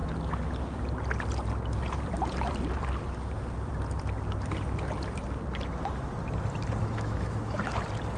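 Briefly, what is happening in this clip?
Wooden canoe paddled on calm water: soft paddle dips and water drips against a steady low hum.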